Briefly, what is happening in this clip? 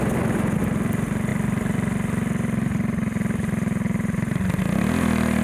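Go-kart's small engine heard close up from a camera mounted on the kart.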